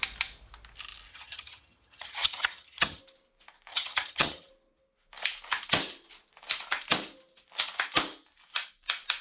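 Plastic clicks and clacks of a toy rifle being handled and its parts worked, coming in irregular clusters with short pauses between them.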